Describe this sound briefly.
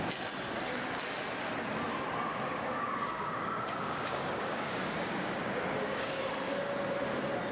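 Ice hockey game sound in an indoor rink: stick and puck clacks and knocks against the boards over indistinct voices from players and crowd.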